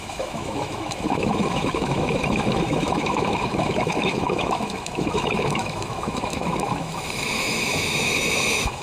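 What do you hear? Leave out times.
Scuba diver breathing through a regulator underwater, heard close up.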